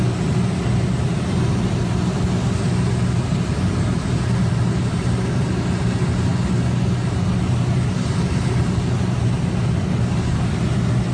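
Small high-wing airplane's engine and propeller drone heard from inside the cabin, loud and steady.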